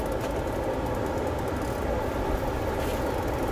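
A steady low rumbling noise that holds at an even level without a break.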